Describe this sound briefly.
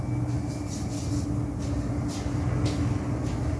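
Steady low rumble of city traffic heard from high above a busy elevated highway.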